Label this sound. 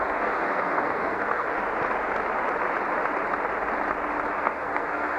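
audience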